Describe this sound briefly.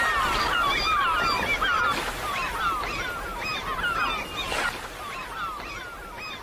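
A flock of birds calling, many short calls overlapping.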